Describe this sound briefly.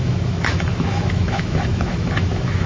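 Light taps and soft paper rustles of washi tape being pressed and smoothed onto a paper journal page by hand.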